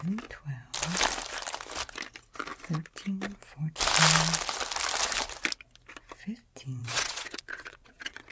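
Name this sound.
candy wrappers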